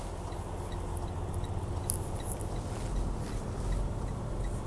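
Steady low rumble of a Freightliner Cascadia semi-truck heard inside the cab, with a faint regular ticking over it.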